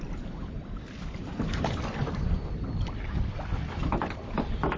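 Wind buffeting the microphone and water slapping against a small boat's hull, with a few light clicks and knocks.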